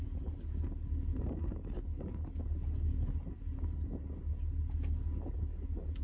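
A boat's engine running steadily as a low rumble, with wind buffeting the microphone and a few light clicks and knocks.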